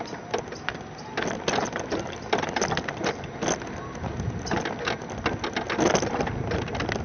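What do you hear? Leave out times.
Wheelchair rolling over a cracked, uneven concrete sidewalk: continuous rattling and clicking.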